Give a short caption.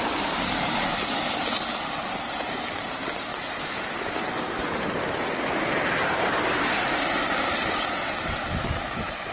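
Two road vehicles passing close by one after the other, their tyre and engine noise swelling and fading.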